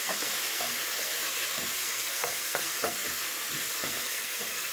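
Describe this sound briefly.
Chopped tomato, garlic, ginger and onion sizzling in hot oil in a nonstick pan, with a steady hiss. A wooden spoon stirs them, scraping and tapping against the pan in frequent light knocks.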